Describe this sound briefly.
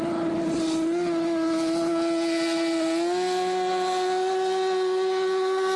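Racing hydroplane engine running at high revs: one loud, sustained engine note.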